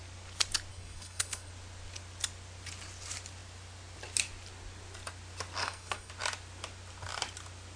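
Scattered crinkles and clicks from a foil-lined paper takeaway chicken box being handled, over a steady low hum.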